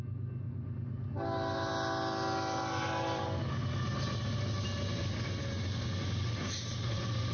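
BNSF diesel freight train led by a GE ES44C4 locomotive, coming up and passing close by with a steady deep engine rumble. The lead locomotive sounds one multi-note horn blast about a second in, lasting about two seconds. After that comes the rushing noise of the locomotives and double-stack intermodal cars rolling past on the rails.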